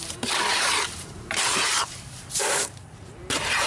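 Garden hose spray nozzle squirting water into a wheelbarrow of cement mix in about four short bursts, each starting and stopping sharply. The water thins leftover Portland cement mix to a soupy splash coat.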